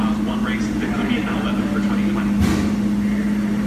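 Speed Queen front-load washer running its normal cycle, the drum turning with a steady low hum and a single knock about two and a half seconds in. A radio talks faintly in the background.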